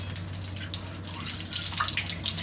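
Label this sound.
water tap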